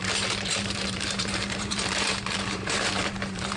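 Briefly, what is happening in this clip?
Packaging rustling and small metal brake hardware clicking as a brake pad kit is sorted through by hand, in many irregular clicks, over a steady low hum.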